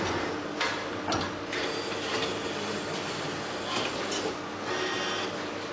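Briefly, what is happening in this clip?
A machine running with a steady hum, broken by a few sharp clicks and knocks.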